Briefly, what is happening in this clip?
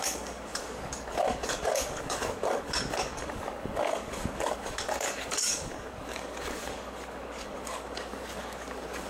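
Scissors cutting through corrugated cardboard.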